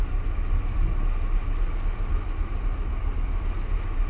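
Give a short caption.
Harbour tugboat's diesel engines running hard as it pushes against a container ship's hull: a steady low rumble with a steady whine on top.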